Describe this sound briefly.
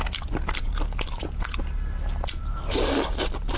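Close-miked mouth sounds of a person biting and chewing skewered food coated in chili sauce: a steady run of crisp, wet crunches and clicks, with a few louder bites spaced through. A steady low hum sits beneath.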